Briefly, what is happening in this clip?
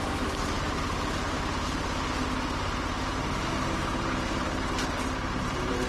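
Concrete mixer's engine running steadily.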